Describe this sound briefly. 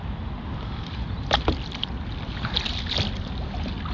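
Wind rumbling on the microphone and water moving against a plastic kayak hull.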